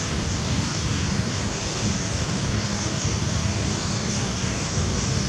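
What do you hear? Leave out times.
Steady rushing background noise with a low rumble, even throughout.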